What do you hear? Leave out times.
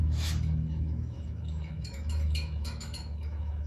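Magnetic stir bar in the glass flask of a stirring hot plate clicking and knocking against the glass.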